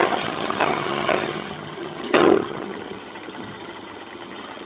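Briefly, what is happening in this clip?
An elevator button beeps briefly.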